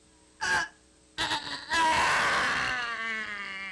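A woman retching: a short gasp, then about two seconds in a loud, rough heave that runs into a long drawn-out groan, slowly sinking in pitch.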